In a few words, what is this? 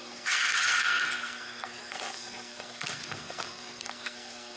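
scrape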